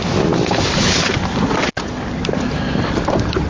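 Someone climbing out of a car: rustling movement with a few light clicks and a sharp knock at the end, typical of a car door being worked, over the steady sound of the Honda Accord's petrol engine idling.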